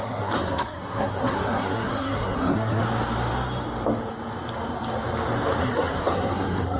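Wooden spatula stirring and scraping a thick milk-powder paste around a heavy kadhai, with occasional sharp knocks of the spatula against the pan, while the lumps of milk powder are worked out. A steady low hum runs underneath.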